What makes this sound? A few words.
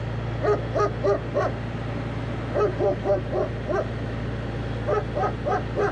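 dog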